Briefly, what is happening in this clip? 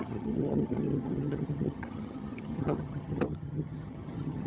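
BMW 120i convertible (E88) electro-hydraulic soft-top folding.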